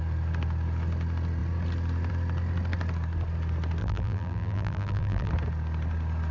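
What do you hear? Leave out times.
A vehicle's engine running steadily as it drives over a rough grassy track, with scattered knocks and rattles from the bumps.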